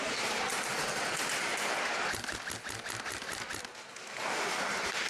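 Airsoft rifle firing a rapid string of about a dozen shots, roughly eight a second, about halfway in. Scattered single shots ring out in the reverberant hall before and after it.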